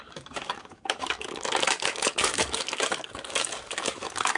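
Clear plastic action-figure packaging crinkling and crackling as it is handled, faint at first and then dense and continuous from about a second in.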